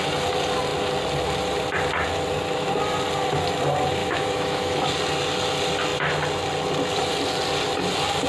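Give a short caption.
Water chestnut and potato pieces sizzling in hot oil in a non-stick kadhai, with a spatula scraping and clicking against the pan as they are stirred.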